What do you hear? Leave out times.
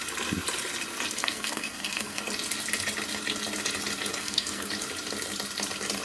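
Just-boiled water poured in a steady stream from an electric kettle into a large non-stick pot. A few sharp knocks break in.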